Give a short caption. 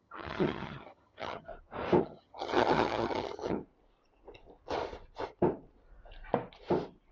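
A person slurping instant noodles: a string of short, noisy sucking slurps.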